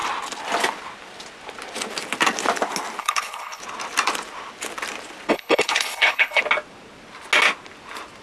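Pliers gripping and bending a steel bracket beside a motorcycle's drive chain: quiet, scattered metallic clicks and light scrapes, with a quick run of sharper clicks about two-thirds of the way through and one more sharp click soon after.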